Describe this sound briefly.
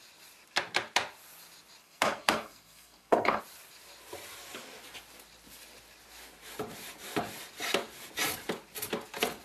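Antique wooden plough plane cutting a groove along the edge of a board.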